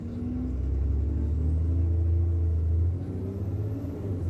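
Diesel bus engine working hard under acceleration, a loud low rumble whose note shifts, dipping briefly about three seconds in. A faint high whine rises and then falls.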